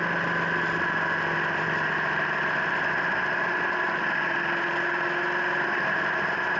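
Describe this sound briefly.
BMW R1200GS LC's 1170 cc boxer-twin engine running at a steady cruise while the bike is ridden during its running-in, heard close up from a camera mounted on the engine guard. The pitch drifts gently up and down with no sharp revving.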